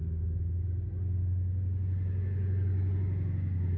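A car engine idling close by with a deep, steady note, getting a little louder about a second in.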